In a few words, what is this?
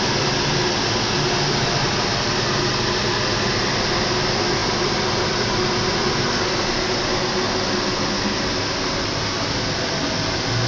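noise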